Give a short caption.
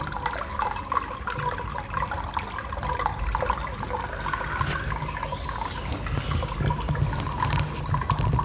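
Small ceramic tabletop water fountain running: water trickling from a spout and splashing into the basin, a steady stream of small splashes.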